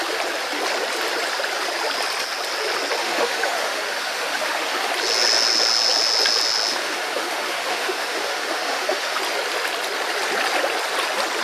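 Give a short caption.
Stream water running steadily.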